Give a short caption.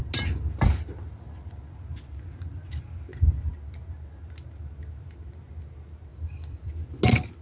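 Scattered metallic clicks and clinks from a spanner and a metal earth clamp on a copper earth rod as the clamp is loosened, taken off and refitted.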